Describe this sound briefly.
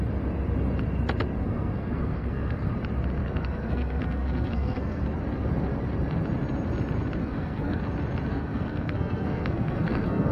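Wind rushing over the microphone of a camera on a moving bicycle, mixed with road noise.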